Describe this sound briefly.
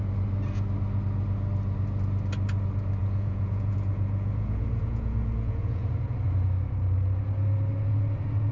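Tractor engine running steadily under load, driving a grain cart's unloading auger through the PTO as corn is augered out.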